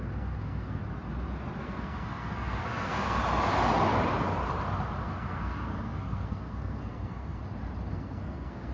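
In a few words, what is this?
passing car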